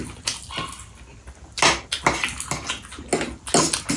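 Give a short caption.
Metal forks clicking and scraping on plates while two people eat chowmein fast, with slurping and chewing.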